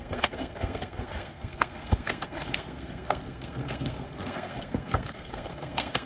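Handling noise from a silicone underwater camera cover being stretched and worked over a DSLR and its lens: irregular light knocks and clicks, a few a second, with soft rubbing between them.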